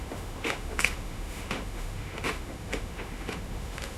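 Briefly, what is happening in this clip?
Close-up biting and chewing of a chocolate-coloured dessert bar, with irregular crisp crunches scattered through.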